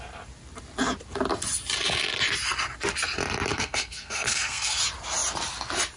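A hardcover picture book's page turned by hand: quiet paper rustling and scraping for a few seconds, with a sharp tap about two and a half seconds in.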